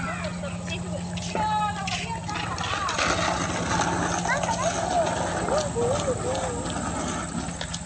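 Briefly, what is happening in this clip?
A young child's high voice chattering in short bits, over a steady low hum.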